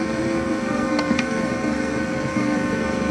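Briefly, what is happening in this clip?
Laser CNC plotter running as it cuts: a steady hum and whine from its stepper motors and the laser module's cooling fan, with a shifting lower tone as the head moves.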